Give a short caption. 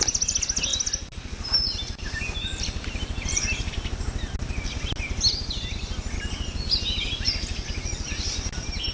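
Many songbirds singing outdoors.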